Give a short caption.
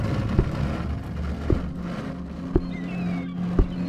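Low rumbling drone from a film soundtrack with a steady low hum underneath.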